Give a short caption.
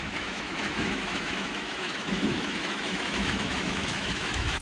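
Heavy tropical rain falling steadily.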